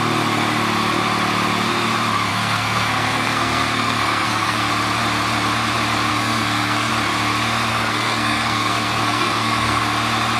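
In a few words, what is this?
motorcycle engine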